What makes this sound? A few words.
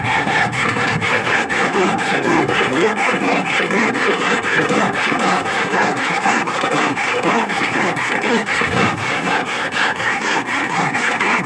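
iron bar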